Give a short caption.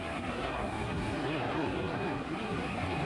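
Large military jet transport plane flying overhead, a loud steady jet-engine rumble with a thin steady whine above it.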